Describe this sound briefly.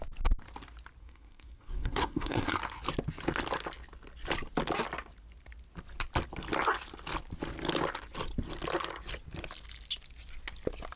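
Clear jelly slime mixed with small foam beads being pressed, folded and stretched by hand, making dense sticky clicks, crackles and crunches in uneven groups, with a few louder squelching presses.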